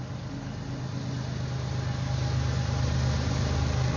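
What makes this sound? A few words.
diesel locomotive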